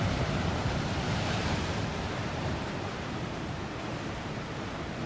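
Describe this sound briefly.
Sea surf breaking on a rocky shore.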